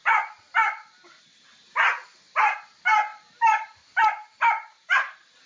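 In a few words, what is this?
dog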